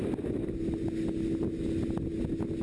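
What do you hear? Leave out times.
Steady rush of wind on the microphone and engine and hull noise from a center-console fishing boat running at speed over open water, heavy and low.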